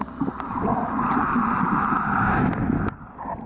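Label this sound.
water bubbles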